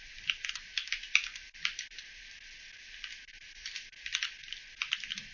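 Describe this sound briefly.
Computer keyboard typing: irregular clusters of short keystrokes with small gaps between them.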